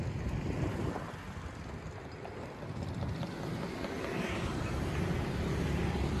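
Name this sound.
road traffic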